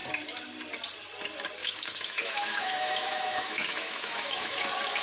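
Chicken pieces sizzling and crackling in hot oil in an electric deep fryer. The sputtering grows into a louder, denser sizzle about two seconds in.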